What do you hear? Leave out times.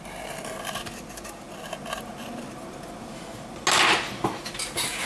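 Steel scraper blade scraping leftover shards of broken display glass off a Xiaomi Mi 8's frame, with small sharp clicks and ticks of glass and metal.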